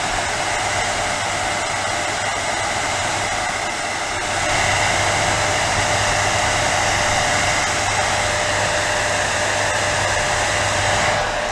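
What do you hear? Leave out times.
Hot-air blower running steadily, heating the glass to soften the digitizer adhesive.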